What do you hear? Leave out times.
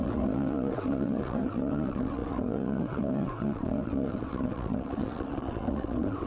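Husqvarna TE250 two-stroke dirt bike engine under way, its pitch rising and falling constantly as the throttle opens and closes over rough single track.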